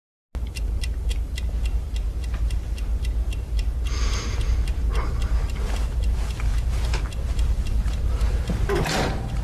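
Wall clock ticking regularly over a low steady room hum in a quiet office. There is a short rustle about four seconds in and a sharper, louder knock about nine seconds in.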